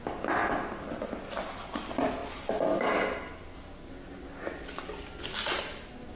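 Cardboard smartphone box being opened on a glass tabletop: the lid pulled off and set down, with a few short scrapes and rustles of cardboard, the loudest about two and a half seconds in.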